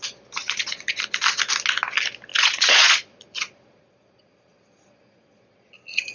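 Silvery anti-static plastic bag crinkling and rustling in rapid crackles for about three seconds as it is cut and opened to get the circuit board out. About six seconds in come a few light clicks as the board is set down on a stone countertop.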